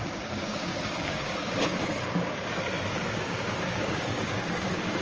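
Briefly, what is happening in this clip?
Steady rush of a stream running between rocks, with two faint knocks.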